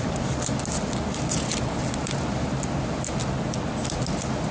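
Small scattered crackles and clicks of paper and clear tape being pressed and smoothed together by fingers, over steady room tone.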